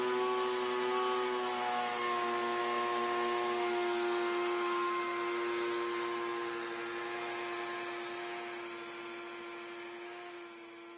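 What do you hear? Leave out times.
Electric flour mill running, grinding dried acorn grits into flour: a loud, steady high-pitched motor whine.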